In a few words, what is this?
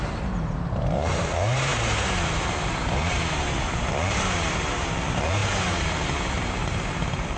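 chainsaw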